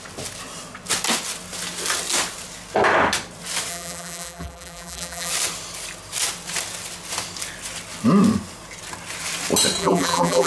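Scattered clinks and knocks of kitchen things handled on a wooden cutting board. Near the end comes a dense crinkling of plastic cling film as it is pulled and stretched over a bowl.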